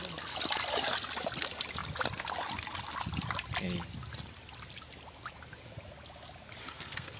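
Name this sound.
water splashing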